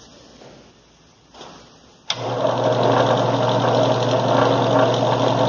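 Harbor Freight 8-inch 5-speed bench drill press clicking on about two seconds in, then its motor and belt-driven pulleys running with a steady hum. The pulley set screws have just been tightened and the belt tensioned, the fixes for factory ringing and clacking.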